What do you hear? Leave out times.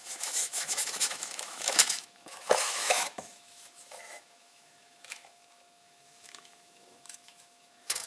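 Plastic model kit being unpacked.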